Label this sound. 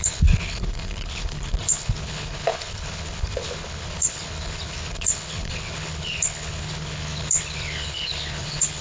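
bird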